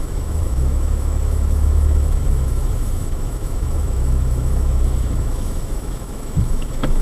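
Low, steady rumble of a car driving on a paved road, heard from a dashcam inside the car, with a faint constant high whine. About six and a half seconds in come a handful of sharp clicks or knocks in quick succession.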